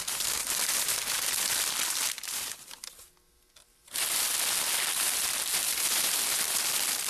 Rustling Packing Paper
Rustling around and crushing packing paper.